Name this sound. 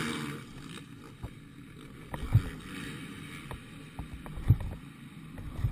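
quad engine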